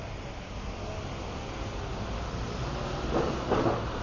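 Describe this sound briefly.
City street traffic: a low rumble of passing vehicles that slowly grows louder.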